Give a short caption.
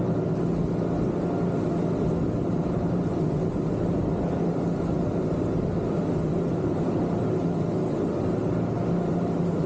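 Twin Yamaha 250 outboard motors running at a steady cruise, a constant engine drone with an even rush beneath it and no change in speed.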